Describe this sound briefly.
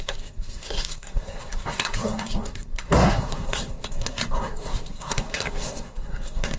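Foam insulation tape being wrapped by hand around a TXV sensing bulb on a copper suction line: irregular crinkling and rustling with small sharp crackles.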